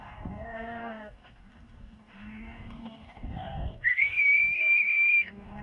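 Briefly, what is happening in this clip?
A large flock of sheep bleating, many calls overlapping at different pitches.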